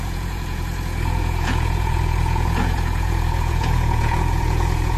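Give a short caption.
Steady low engine drone of an idling heavy vehicle, with scattered light clicks.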